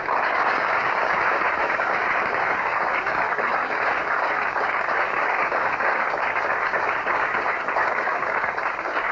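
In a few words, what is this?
applause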